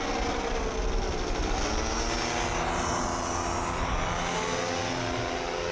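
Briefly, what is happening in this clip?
Paramotor's backpack propeller engine droning overhead, its pitch sweeping up and down several times as it flies past and away.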